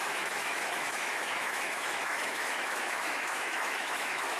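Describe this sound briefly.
Crowd applauding steadily.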